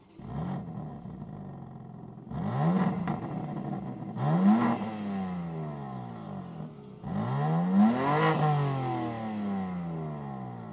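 2024 BMW M2's twin-turbo 3.0-litre inline-six, heard at its quad exhaust outlets, revved several times while parked. Each rev rises quickly and then falls back slowly, and the last two are the highest and loudest.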